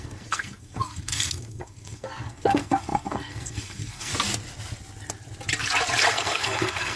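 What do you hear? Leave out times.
Metal pans and a plastic jug being handled and set down, with scattered clinks and knocks.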